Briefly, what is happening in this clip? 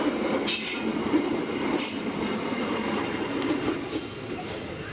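Executive-class passenger train carriages rolling past close by: a steady rumble of steel wheels on rail, with intermittent high wheel squeal and occasional clacks over the rail joints.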